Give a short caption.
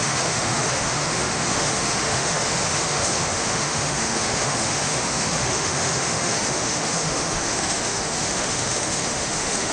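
Steady rain falling on a concrete rooftop terrace and its potted plants, an even hiss.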